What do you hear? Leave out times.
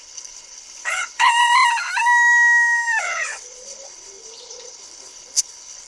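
A cow mooing.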